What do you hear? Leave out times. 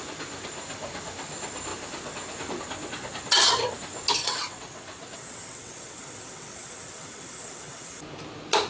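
Metal spatula clanking and scraping against a wok while stir-frying diced meat, over a steady faint sizzle.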